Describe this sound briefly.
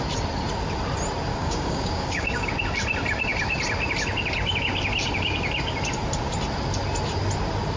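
Flowerpecker calling: sharp high ticks scattered throughout.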